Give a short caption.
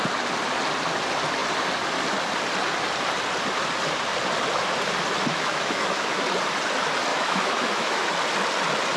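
River rapids rushing steadily over rocks, a constant hiss of flowing water.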